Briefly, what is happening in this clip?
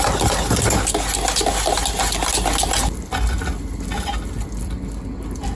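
Kitchen clatter of utensils and glassware. A few clinks come first.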